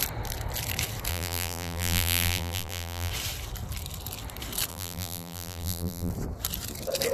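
Paper wrapper of a firecracker pack crinkling and tearing as it is handled and peeled open by hand.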